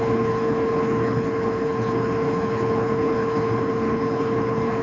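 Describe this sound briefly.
Cabin noise of an Airbus A220-300 rolling slowly at low thrust: the steady whine of its Pratt & Whitney PW1500G geared turbofans, with two steady tones over a continuous rumble.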